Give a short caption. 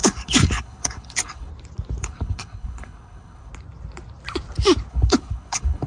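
African grey parrot chicks giving short calls that drop in pitch, several times, among many sharp clicks and taps from beak and claws close to the microphone.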